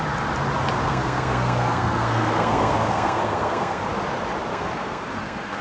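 A vehicle passing on the road: a low engine hum and tyre noise swell to a peak about three seconds in, then fade away.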